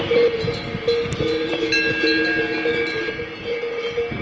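Several cowbells on grazing cattle ringing together: a steady blend of held bell tones with irregular clanks.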